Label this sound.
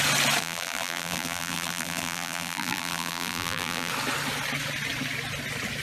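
waterfall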